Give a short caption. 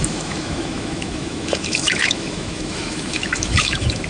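Hands moving in shallow river water: irregular small splashes and drips.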